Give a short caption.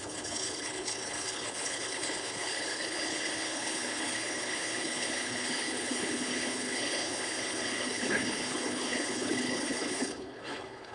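Beading tool cutting a bead into a wooden bowl spinning on a lathe: a steady scraping hiss with a whine.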